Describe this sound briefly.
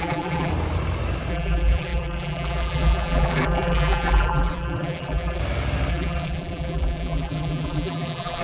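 A string of tractors driving past one after another.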